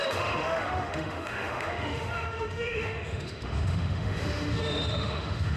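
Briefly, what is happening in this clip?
Basketball being dribbled on a hardwood court during live play, with players' shouts and calls in between, echoing in a large sports hall.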